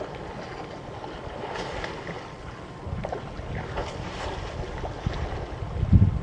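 Wind buffeting the microphone, a low rumble that gusts into heavy thumps near the end, over quiet bush ambience with a few faint high chirps.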